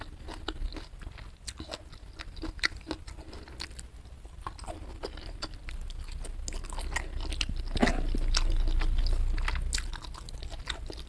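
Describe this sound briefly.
Close-miked chewing with frequent crisp crunches and bites of a mouthful of raw vegetables and petai beans with rice, eaten with the hands.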